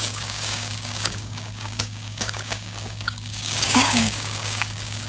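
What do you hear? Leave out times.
Soft crinkling and rustling of packaging handled close to the microphone, with scattered small clicks, as the tooth polish is got out. A steady low electrical hum runs underneath.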